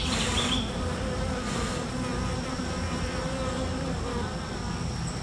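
Honey bees buzzing around an open hive and the frame of bees being held up: a steady hum with a slightly wavering pitch.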